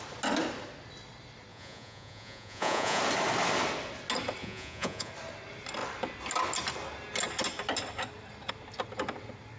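Spanner working the metal bolts and fittings of a fuel-water trap: irregular metal clicks and taps, a sharp knock about half a second in, and a longer rasping run of clicks about three seconds in.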